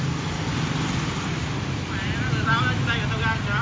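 A motor scooter engine idling steadily, with faint voices in the background from about two seconds in.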